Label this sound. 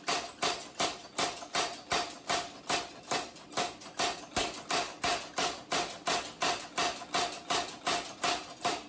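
power hammer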